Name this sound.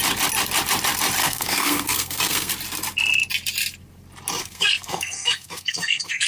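plastic bag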